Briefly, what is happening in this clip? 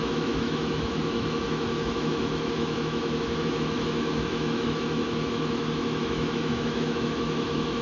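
Twin 250 hp Yamaha outboard engines of a wooden speedboat running steadily.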